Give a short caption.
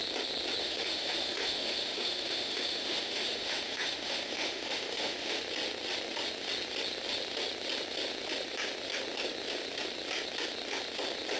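Lego Technic four-legged walking robot driven by a Power Functions motor.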